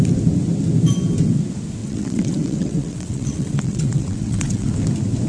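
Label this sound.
thunder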